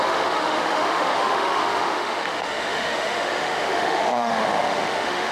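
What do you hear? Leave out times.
Loaded diesel dump truck engines labouring up a hill road with traffic noise around them.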